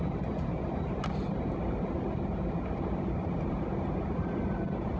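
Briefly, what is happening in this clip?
Cabin noise inside a taxiing Airbus A319: steady low rumble of the engines at idle and the rolling airframe, with two faint clicks.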